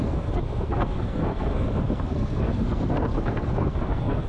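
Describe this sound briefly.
Wind buffeting the microphone of a camera riding on a moving road bicycle: a steady, heavy low rumble with faint scattered clicks.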